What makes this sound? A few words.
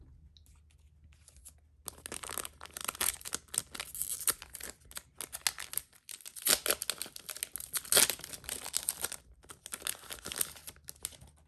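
booster pack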